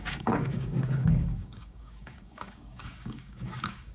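Tarot cards being handled and laid down on a cloth-covered table: light paper taps and rustles, with a brief low sound in the first second and a half.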